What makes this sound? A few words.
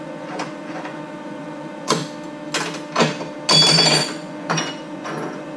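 metal clinking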